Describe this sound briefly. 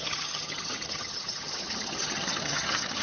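Dorfan No. 51 toy electric locomotive running along tinplate track, a steady mechanical running noise of motor, gears and wheels on the rails.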